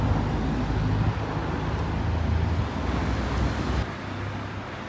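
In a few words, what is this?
traffic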